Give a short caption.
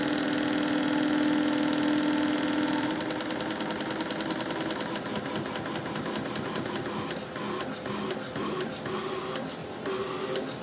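GM 4.8/5.3 truck fuel injectors on a flow bench, pulsed by an old mechanical relay, clicking in a rapid, even rhythm as they spray fuel, over a steady hum.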